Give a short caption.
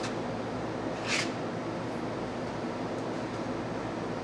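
Steady hum of a busy shrimp-peeling hall, with two sharp clanks of stainless-steel bowls being handled on steel tables.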